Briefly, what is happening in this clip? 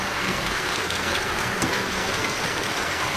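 Hornby OO gauge Terrier tank locomotive running on model railway track, pulling two four-wheel coaches: a steady running noise with faint scattered clicks.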